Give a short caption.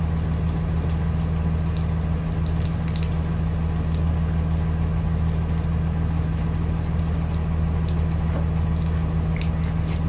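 Steady low hum of an idling school bus engine under falling rain, with scattered ticks of raindrops.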